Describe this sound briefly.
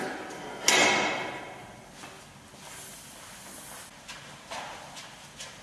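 Handling of a metal cleaning cart.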